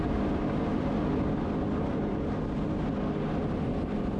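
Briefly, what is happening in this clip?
Jet ski engine running steadily at speed, holding an even pitch over the rush of water.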